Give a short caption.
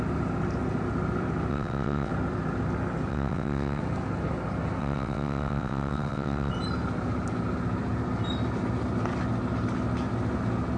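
An engine idling steadily, a low, even hum that does not change, with a few faint high chirps and ticks over it.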